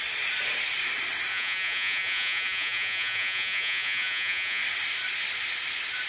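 High-speed dental handpiece running with a steady high hiss as its bur smooths the bone of a dog's carnassial tooth extraction socket before the gum is closed.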